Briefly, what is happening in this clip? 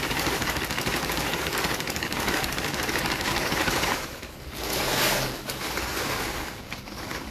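Dry textured soy protein granules pouring from a plastic bag into a ceramic mug.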